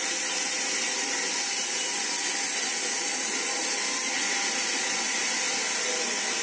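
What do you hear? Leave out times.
Large sawmill band saw running steadily as a log is fed through its blade, cutting it into slabs.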